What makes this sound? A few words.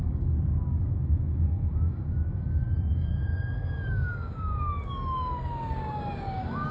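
siren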